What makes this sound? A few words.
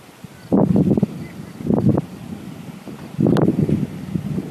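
wind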